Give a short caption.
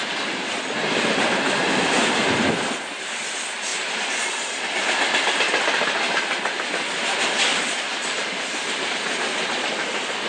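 A train running past on the track: continuous rolling wheel noise on the rails with the clickety-clack of wheels crossing rail joints.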